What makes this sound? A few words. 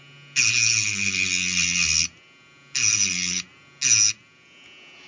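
rotary tool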